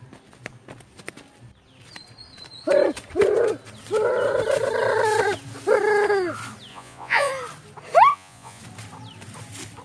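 A rooster crowing once, about three seconds in: two short notes, a long held note and a falling final note. A couple of short rising calls follow near the end.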